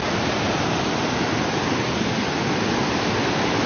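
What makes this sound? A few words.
waterfall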